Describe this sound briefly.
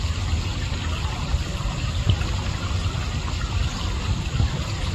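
Shallow creek trickling over rocks, a steady babble of water.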